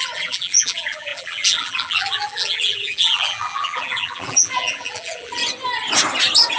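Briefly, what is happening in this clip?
Caged finches chirping busily.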